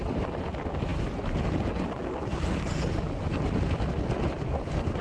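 Wind buffeting the microphone on a moving motorcycle, a loud steady rumble, with the motorcycle running underneath it.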